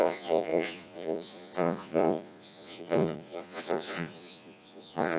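Irregular hard plastic clicks and knocks as a gloved hand works the bulb socket inside a 2014 Chevy Silverado's open taillight housing.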